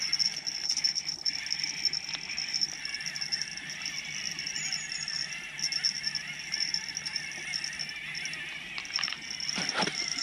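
Steady, high-pitched insect chirring, pulsing without a break. Near the end come a few clicks and rustles.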